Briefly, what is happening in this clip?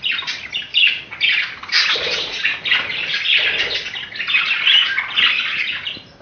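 Budgerigars chattering and warbling in a near-continuous stream, with wing fluttering and rustling as one bird bathes in wet cat grass.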